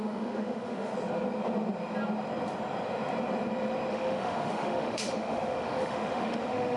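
Tram heard from inside the passenger car while running: a steady rumble with a constant electric whine, and one sharp click about five seconds in.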